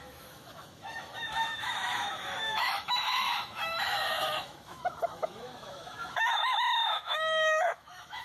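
Gamecocks (fighting roosters) crowing: several drawn-out crows overlap through the middle, a few short clucks follow, and the loudest crow comes near the end.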